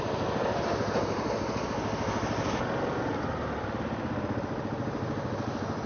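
An engine running steadily, with a fast, even pulsing beat.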